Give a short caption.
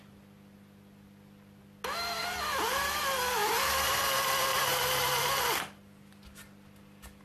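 Cordless drill with a small bit boring shallow holes into a wooden musket stock to open up wormholes for plugging.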